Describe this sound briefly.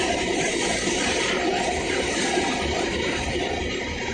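Steady rush of churning, foaming sea water squeezed between a pilot boat's hull and a bulk carrier's side, with a low engine rumble underneath.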